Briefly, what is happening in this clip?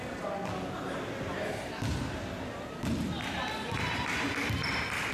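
A basketball bouncing on a gym's hardwood floor during play, with short knocks throughout, mixed with voices echoing in the large gym.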